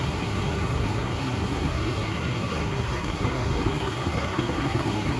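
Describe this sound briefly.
Idling vehicle engines with a steady low hum over street noise.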